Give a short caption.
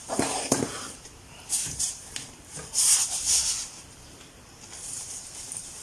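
Rustling and scratching from hand-sewing curly hair wefts onto a wig cap: needle and thread pulled through the cap and hair in short, irregular strokes, with a few fuller handling sounds now and then.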